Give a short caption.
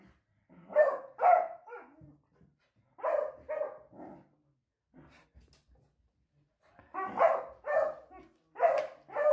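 A dog barking in repeated bouts of several quick barks each, with short pauses between bouts.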